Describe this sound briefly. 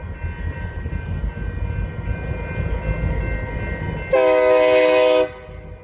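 Union Pacific diesel locomotive's air horn.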